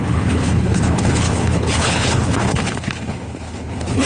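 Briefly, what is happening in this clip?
Rummaging through a dumpster: bags and packaging rustling, with scattered knocks and scrapes, over a steady low hum.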